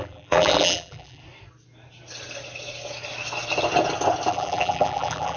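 Two sharp clinks of a stainless steel canning funnel being set onto a glass mason jar, about half a second and half a second in. Then, from about two seconds in, water poured from a kettle through the funnel into a jar of dry beans, a steady trickling fill.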